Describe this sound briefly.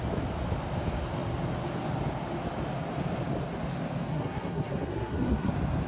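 Liebherr 974 hydraulic excavator's diesel engine running steadily under load as it digs and swings, with a thin high whine that fades in and out.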